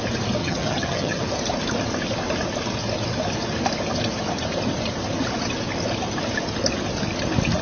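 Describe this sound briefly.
Spring water trickling and pouring steadily, running over rocks and off a leaf spout.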